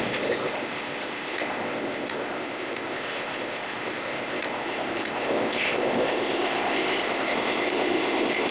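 Yellow JR West 113-series electric train rolling slowly, its wheels giving sharp clicks over rail joints in uneven groups, over a steady low train noise with a faint hum in the second half.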